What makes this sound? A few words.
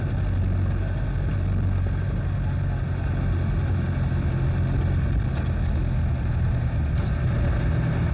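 jeepney engine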